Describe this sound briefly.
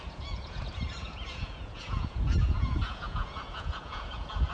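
Geese honking repeatedly, with smaller birds calling higher up. Several low rumbles come through.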